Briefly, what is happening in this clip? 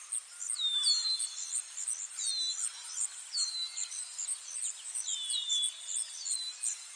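Forest ambience: an insect chorus trills steadily in a high, evenly pulsing band.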